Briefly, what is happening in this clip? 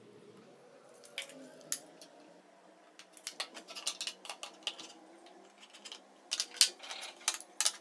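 Scattered knocks and clicks of wooden pieces being handled and set down.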